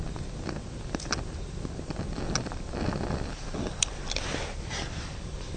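Soft puffing and lip smacks on a tobacco pipe being relit with a lighter, among scattered faint clicks and pops, the sharpest about three and a half seconds in.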